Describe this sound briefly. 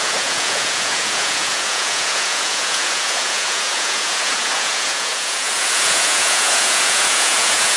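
Steady rush of a small waterfall pouring into a rocky pool.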